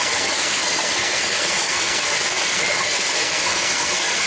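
Small waterfall spilling over sandstone into a shallow rock pool: a steady, even rush of falling water.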